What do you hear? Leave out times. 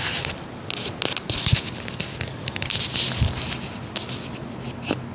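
Handling noise from a handheld camera being moved.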